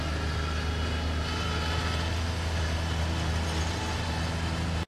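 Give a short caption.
Bobcat MT100 mini track loader's engine running steadily as the machine drives on concrete.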